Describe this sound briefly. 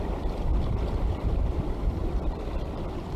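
Sea washing over a rocky shore as a steady noise.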